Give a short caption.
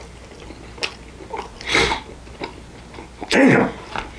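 Close-miked chewing and biting of a chicken sandwich, with wet mouth clicks and smacks.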